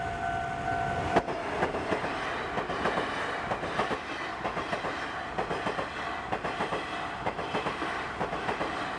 Fengshan, kaohsiung - Level crossing
Level crossing, Train traveling through, Sony Hi-MD MZ-RH1, Rode NT4